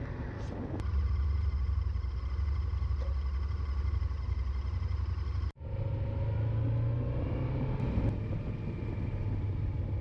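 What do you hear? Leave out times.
Yamaha XT1200ZE Super Ténéré's parallel-twin engine running under way, with wind and road noise on the bike-mounted camera; the engine pitch shifts with throttle and gear changes.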